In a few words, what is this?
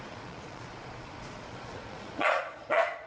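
dog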